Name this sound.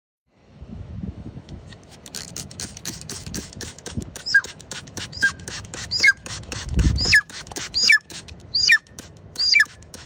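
bird of prey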